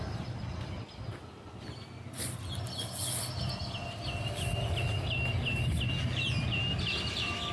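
A bird singing a long run of short, evenly repeated chirps, about three a second, starting about two and a half seconds in, over a steady low outdoor hum.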